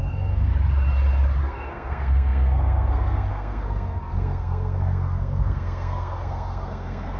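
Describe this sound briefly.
Wolf WL780 wheel loader's four-cylinder XiChai diesel running as the loader manoeuvres.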